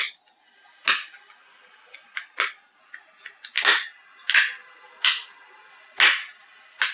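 The back cover of a Nokia Lumia 930 being pried off with a plastic opening tool: a series of sharp snaps, about one a second, as its clips pop free one by one, with fainter clicks between them.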